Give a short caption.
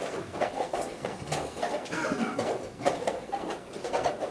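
Wooden chess pieces being set down and a chess clock being pressed during a blitz game: many short, sharp clicks and knocks, several close together, over a steady low murmur of a busy playing hall.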